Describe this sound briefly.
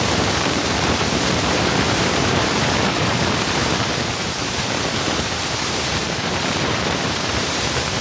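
Loud, steady rush of wind and propeller blast on an open-cockpit biplane, buffeting the microphone and hiding any clear engine note.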